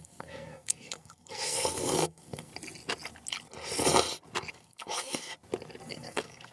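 Cold naengmyeon noodles slurped noisily from a bowl of broth, about three long slurps, with chewing and sharp little clicks in between.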